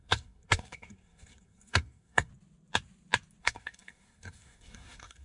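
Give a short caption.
Split dry kindling sticks being handled.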